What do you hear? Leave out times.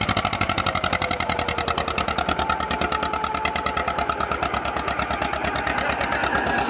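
Eicher 364 tractor's diesel engine running steadily under load, pulling a loaded trolley over soft ploughed ground.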